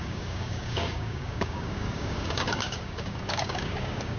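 Metal spatula scraping and clinking against a steel wok as fried rice is stir-fried, in a handful of irregular sharp strokes, over a steady low rumble.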